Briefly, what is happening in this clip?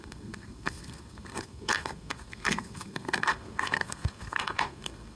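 Small plastic toy containers being handled and opened by hand: scattered clicks, taps and scrapes of plastic lids and caps.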